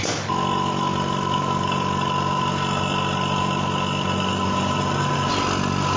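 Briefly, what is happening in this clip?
Indutherm MC15 induction casting machine running its gas-purge washing cycle, with a steady machine hum and a high whine as its vacuum pump draws the chamber down.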